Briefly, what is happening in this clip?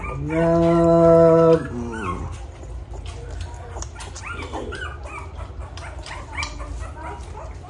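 Three-week-old American bully puppy whining and whimpering in quick falling squeals while being hand-fed raw pork meatball.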